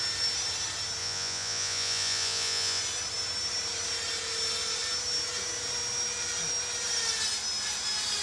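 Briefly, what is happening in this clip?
A power tool running steadily off-camera with a high whine over a lower hum.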